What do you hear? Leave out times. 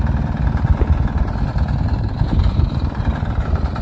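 Sears garden tractor's 6 hp single-cylinder air-cooled diesel engine running steadily.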